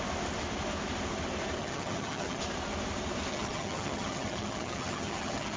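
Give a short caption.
A forklift's engine running steadily at close range, a loud, even, low rumble that does not change.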